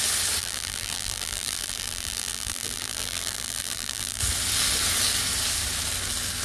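Tri-tip steaks sizzling on a hot steel flat-top griddle as they are seared and turned, a steady frying hiss. This is the final high-heat sear of a reverse sear.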